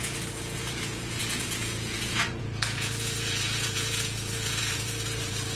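Wire-feed welder arc crackling as it lays a weld on a steel trailer frame, with a brief break about two seconds in before the arc strikes again. A steady low hum runs underneath.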